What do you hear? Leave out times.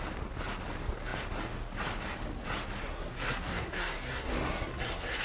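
Hands rolling soft simit dough into a long rope on a marble countertop.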